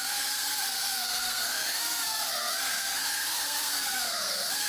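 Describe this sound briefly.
FPV quadcopter's electric motors and propellers whining, heard close from the on-board camera.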